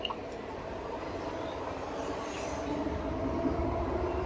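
Electric bike riding slowly between lanes of cars: a steady whine from the e-bike's rear hub motor over the hum of car engines in slow traffic, with a deeper engine rumble growing about two and a half seconds in.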